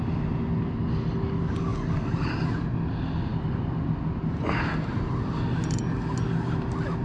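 An engine drone running at a steady speed, a constant low hum, with a brief higher sound about four and a half seconds in.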